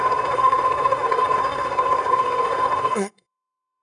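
A loud, steady buzzy tone held on one pitch for about three seconds, then cut off suddenly.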